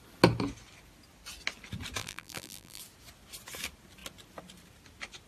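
A single sharp knock a little under half a second in, then a glue brush scratching in quick short strokes across folded paper, thinning out to a few faint ticks.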